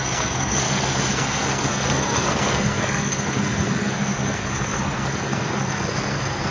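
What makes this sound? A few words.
jet ski engine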